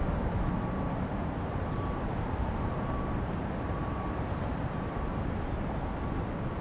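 Steady rumble of boat engines on the river, with faint short high tones recurring about once a second.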